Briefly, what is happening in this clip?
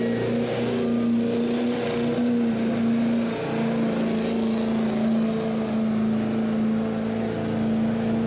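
Chevrolet Silverado pickup's diesel engine under full load pulling a weight-transfer sled.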